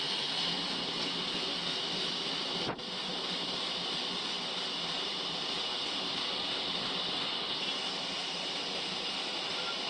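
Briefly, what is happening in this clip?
Large log band saw running steadily with a constant hiss.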